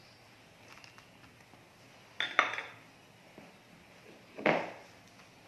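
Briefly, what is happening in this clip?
Kitchen utensils, a knife and a plastic spatula, knocking on a wooden cutting board.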